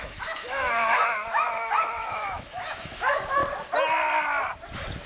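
Loud, repeated drawn-out shouts together with a police dog's vocalising during bite work on a decoy in a padded bite jacket.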